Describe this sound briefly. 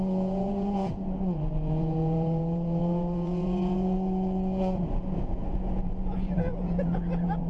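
Ford Fiesta ST engine fitted with a Revo RT330 hybrid turbo, heard from inside the cabin, pulling hard under acceleration.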